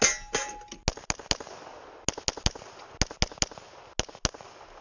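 Semi-automatic pistol fire during a timed string: about a dozen or more sharp shots in quick pairs and threes roughly a fifth of a second apart, with brief pauses between groups as the shooter moves from target to target.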